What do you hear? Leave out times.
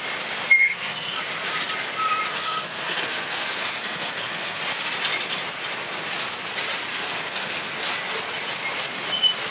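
Freight train of boxcars, tank cars and covered hoppers rolling past, with a steady rumble of wheels on rail and scattered knocks.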